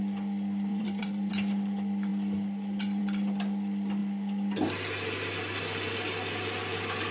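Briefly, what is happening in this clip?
Indesit IWUC 40851 front-loading washing machine in its wash phase: the drum motor hums as the drum turns the wet laundry, with light clicks of items tumbling.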